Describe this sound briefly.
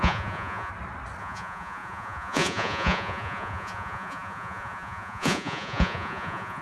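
Aerial fireworks shells bursting.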